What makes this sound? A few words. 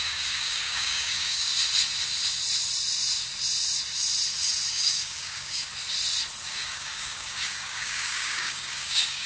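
airbrush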